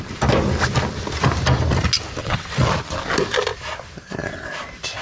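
Rusty axle nut on a farm wagon's wheel spindle being worked loose with slip-joint pliers and pulled off by hand: irregular metal clicks, knocks and scrapes.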